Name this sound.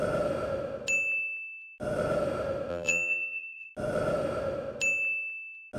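burp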